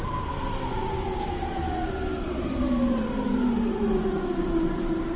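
The traction inverter and motors of a JR E231 series EMU (Mitsubishi IGBT VVVF, unconverted), heard from inside the motor car: a whine of several tones falling steadily in pitch as the train slows, typical of electric braking, over the steady rumble of wheels on rail.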